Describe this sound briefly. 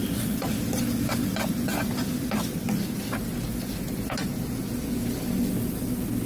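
A spatula stirring diced onion and tomato as they sauté in a frying pan.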